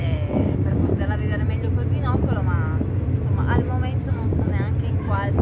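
A woman talking, with short pauses, over a steady low drone from the ferry's engines.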